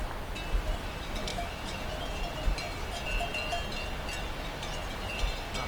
Zakopane, Pod Reglami touristic trail - sheep bells
a flock of sheep grazing, playing their bells, shepherd calling to them, tourists passing by
16 September 2011, ~13:00